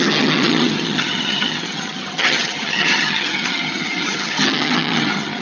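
Three loud blasts, about two and a quarter seconds apart, each sudden and trailing off over about a second, over a steady street din.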